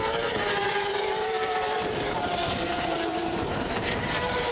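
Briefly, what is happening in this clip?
Several racing motorcycle engines running at speed on the circuit, heard at once, their notes falling and rising in pitch as they shift and pass.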